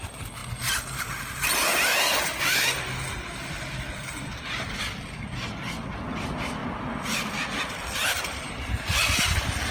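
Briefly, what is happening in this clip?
Traxxas T-Maxx RC monster truck running on 4S, its drivetrain whining up and down in pitch with each burst of throttle.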